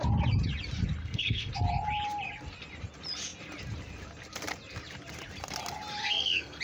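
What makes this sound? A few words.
dove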